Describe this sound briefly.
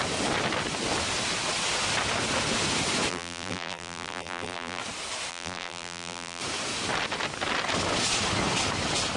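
Storm wind and driving rain hissing loudly and steadily, broken by many short sharp knocks and rattles, with storm-surge water rushing beneath.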